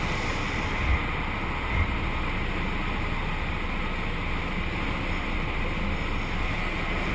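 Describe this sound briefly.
Indoor go-kart running slowly on the cool-down lap, heard from a helmet camera as a steady hiss and rumble with no clear engine note.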